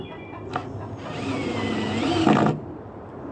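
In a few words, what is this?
cordless drill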